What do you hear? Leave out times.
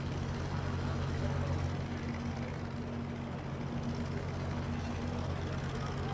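A faint, steady low hum with a light hiss, unchanging throughout.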